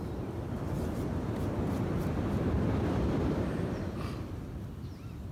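Wind buffeting the microphone on an open beach, a low uneven rumble that swells about two and a half seconds in and then eases off.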